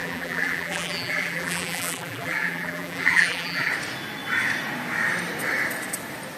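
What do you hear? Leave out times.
Crows cawing over and over, in irregular runs of short calls, with a few faint higher bird chirps.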